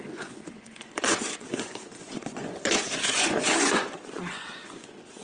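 Plastic packaging crinkling and rustling as it is handled and pulled open: a short burst about a second in, then a longer, louder stretch in the middle.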